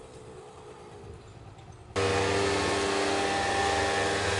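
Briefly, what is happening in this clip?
Motor vehicle engine running.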